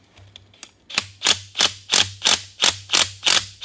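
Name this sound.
impact wrench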